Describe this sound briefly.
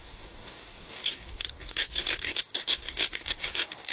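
Fast, repeated scraping strokes in two spells.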